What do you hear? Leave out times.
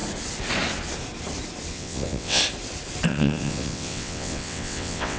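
A felt whiteboard eraser rubbing over a whiteboard, a continuous scrubbing as it wipes off marker writing.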